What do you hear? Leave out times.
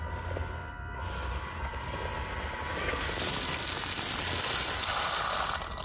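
Radio-controlled scale Volvo wheel loader at work in gravel: small electric motors whine, rising and falling, as it drives and works its bucket.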